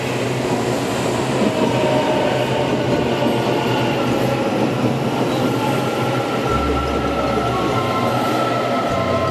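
Taiwan Railways EMU800 electric commuter train pulling into the platform close by: a loud, steady rumble of wheels on rail, with the motors' thin whine falling gently in pitch as it slows.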